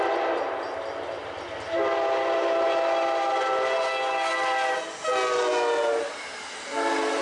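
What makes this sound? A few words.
train horn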